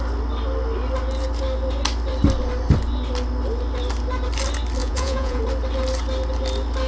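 Trading cards in plastic sleeves being handled on a table mat: light clicks and rustles, with two dull thumps about half a second apart a little under halfway through, over a steady low hum.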